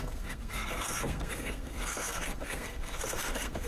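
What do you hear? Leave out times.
A wide Korean timber-framing chisel pushed by hand, paring thin shavings off the face of a timber beam.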